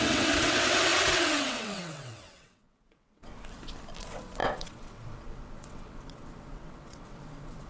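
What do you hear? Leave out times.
Electric hand mixer beating cream cheese and chocolate spread in a glass bowl.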